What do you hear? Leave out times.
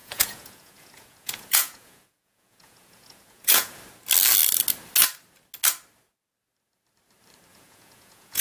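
Zenit-11 35mm SLR operated by hand: sharp clacks of the mechanical shutter and mirror firing, with several short ratcheting strokes of the film advance being wound between them.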